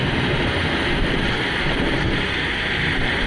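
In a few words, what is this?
power drill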